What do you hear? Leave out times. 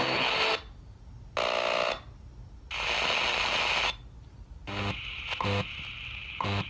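Sony XR-F5100 car stereo's shortwave tuner on the SW1 band, playing blocks of static and snatches of station audio separated by short muted gaps as it tunes.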